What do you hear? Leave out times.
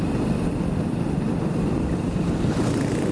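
Steady wind buffeting on the microphone while riding along a road, with vehicle running noise underneath.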